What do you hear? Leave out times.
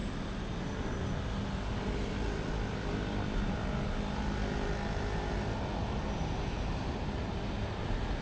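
Road traffic: cars and other motor vehicles running and passing, with a steady engine hum under a constant noise.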